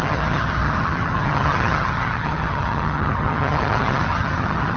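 Cars passing close by on a highway: steady tyre and road noise.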